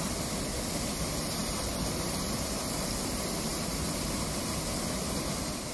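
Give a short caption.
Steady rushing of water falling and splashing beneath icicles: a small waterfall running under ice.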